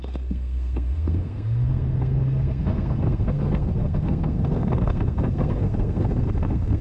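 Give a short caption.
Boat engine running under heavy wind noise on the microphone.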